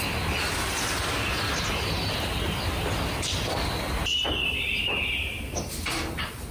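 Double-hung sash windows being slid open, the sashes rubbing in their frames with a few light knocks. A short high-pitched note sounds about four and a half seconds in.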